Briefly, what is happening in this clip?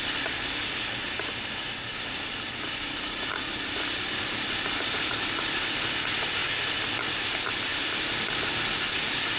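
Suzuki LT-Z400 quad running fast over a rough dirt track, heard through a camera mounted on the machine: a steady hiss of wind and engine noise.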